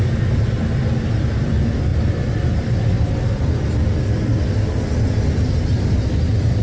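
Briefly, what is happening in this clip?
Surf breaking against a rock jetty.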